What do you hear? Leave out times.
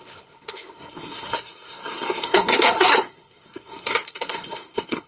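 Off-camera handling noise.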